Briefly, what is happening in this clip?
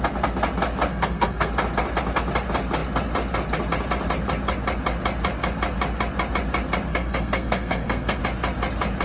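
Heavy construction machinery running: a low engine drone with a fast, even knocking and a hiss of air over it.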